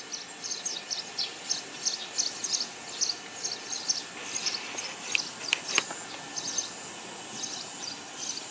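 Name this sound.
birds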